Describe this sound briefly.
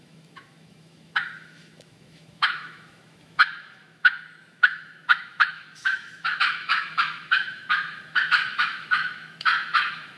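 Turkey hen cutting imitated on a mouth-blown turkey call: an old, aggravated hen answering an intruder.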